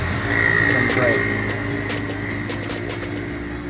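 Steady outdoor background hum, with a faint voice briefly about a second in.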